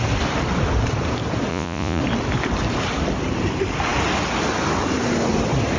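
Steady rush of ocean surf with wind noise on the microphone, the surf swelling louder about three and a half seconds in.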